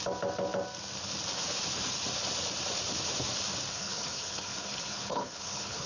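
Strips of Geschnetzeltes with onions and garlic frying in olive oil in a deep pan, a steady sizzle, while a wooden spatula stirs them. The spatula scrapes and knocks against the pan, with a quick clatter of knocks about half a second in and a few more near the end.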